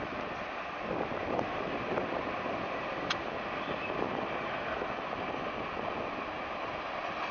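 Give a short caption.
Ford Bronco's 5.8-litre V8 running as the truck drives by slowly, mixed with wind noise on the microphone.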